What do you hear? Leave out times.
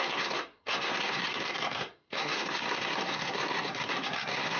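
Power tool undoing the nut of a worn anti-roll bar drop link on a car's front suspension.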